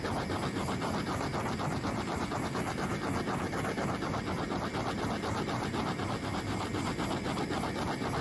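Handheld torch flame hissing steadily with a fast, even flutter as it is played over a spinning epoxy tumbler, heating the thermochromatic coat.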